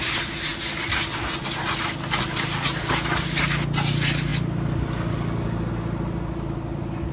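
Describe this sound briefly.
Compressed-air blow gun hissing in a long blast as it blows water off a freshly washed motorcycle.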